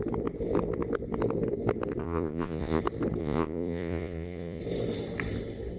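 Motorcycle riding at low speed, its engine and wind noise on the rider's camera microphone, with rapid crackling for the first three and a half seconds that cuts off suddenly. After that the sound is quieter and smoother, fading a little as the bike slows behind traffic.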